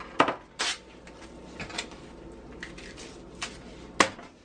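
Plastic film on a foam tray of raw chicken thighs being slit with a knife and peeled back: crackling, tearing plastic and handling of the tray, with several sharp clicks and taps, the loudest a little after four seconds in.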